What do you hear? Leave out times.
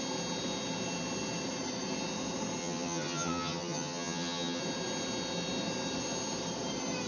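Dremel rotary tool running at high speed with a carving burr grinding into hard cedar: a steady high motor whine over the rasp of wood being cut. The whine dips briefly in pitch several times as the burr bites harder.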